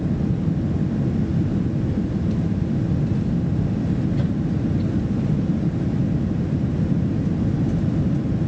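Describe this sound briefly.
Cabin noise inside a Boeing 767-300 descending on approach with its flaps extended: a steady rush of airflow and engine noise, strongest in the low end.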